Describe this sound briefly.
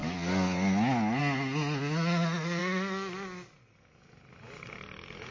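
Motocross bike engine revving hard, its pitch rising and falling as the rider works the throttle on a dirt track.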